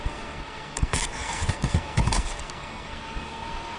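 A cluster of clicks and light knocks from objects being handled, with a brief rustle about a second in.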